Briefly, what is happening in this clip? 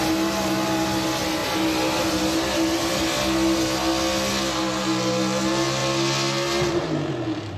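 Pulling truck's engine at full throttle dragging a weight-transfer sled down a dirt track.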